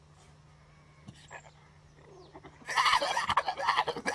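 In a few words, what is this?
dog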